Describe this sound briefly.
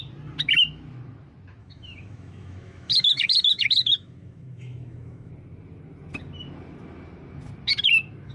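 Male sooty-headed bulbul (kutilang) calling.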